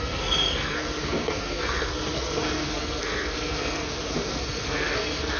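Onion-tomato masala sizzling in a pressure cooker on a low flame as spice powders are sprinkled in, with one sharp tap about a second in. Crows caw repeatedly in the background.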